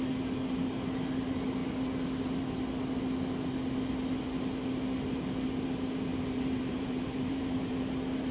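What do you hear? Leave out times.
Fire apparatus engine running steadily: a constant hum over a rushing mechanical noise.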